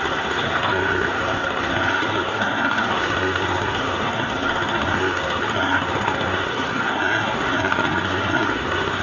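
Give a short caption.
A small engine on the fishing boat running steadily at an even speed, without change.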